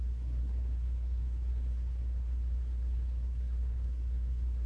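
Steady low electrical hum with a faint hiss underneath, the mains hum of the recording setup.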